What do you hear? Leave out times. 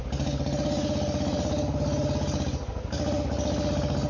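Motorcycle engine running at low revs as the bike rides down a rough, rocky dirt track, growing louder as it comes closer.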